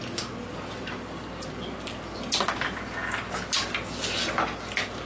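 Close-mic eating sounds of biting and chewing juicy watermelon: wet mouth smacks and slurps, with a few sharp clicks scattered irregularly, grouped just after the start and again in the second half.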